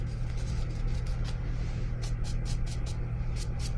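Watercolour brush bristles scrubbing and swirling paint in a palette well. The swishes are faint and quick, about six a second, and come in clusters in the second half, over a low steady hum.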